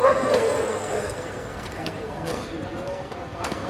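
Voices of people around an outdoor plaza, with a loud wavering voice-like sound about a quarter second in, two sharp knocks later on, and a short laugh near the end.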